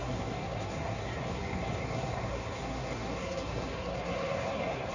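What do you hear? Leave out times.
Tractor pulling a Soil Max tile plow through a field: a steady mechanical drone of the engine and the plow shank dragging through the soil, with a few held tones running under a constant rushing noise.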